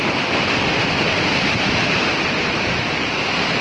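Ocean surf surging and breaking against a rocky shore, a steady rush of churning water.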